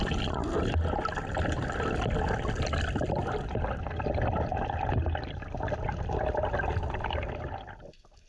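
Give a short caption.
Water gurgling and rushing around an underwater camera as a spearfishing diver swims, with many small clicks and knocks mixed in.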